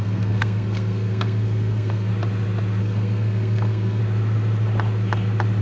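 A steady low hum, with scattered light clicks and taps of hand tools and parts in the engine bay.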